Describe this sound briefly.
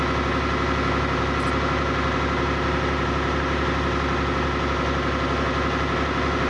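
River ferry's engine running at a steady, unchanging pace.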